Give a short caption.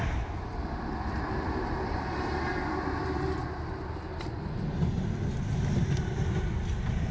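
Ataman A09304 minibus's diesel engine running steadily.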